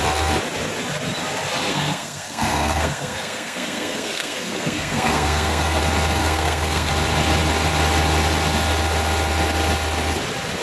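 Industrial overlock (serger) machine stitching and trimming the edge of denim, its motor running in bursts: briefly at the start, again briefly about two seconds in, then steadily from about four and a half seconds in until it stops near the end. Each run starts with a short rising whine.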